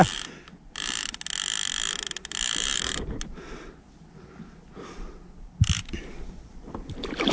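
Fishing reel under load as an albacore tuna is fought beside a kayak: a steady mechanical whirring with a ratchet-like buzz for about two seconds starting a second in, then quieter scattered knocks from the rod and reel as the fish is wound up to the surface.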